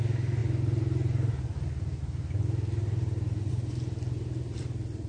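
An engine running steadily with a low, even drone, easing off briefly about one and a half seconds in and then picking up again.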